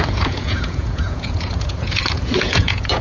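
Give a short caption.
Light handling noise.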